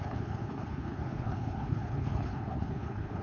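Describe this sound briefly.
Steady low rumble of motor vehicle engines running.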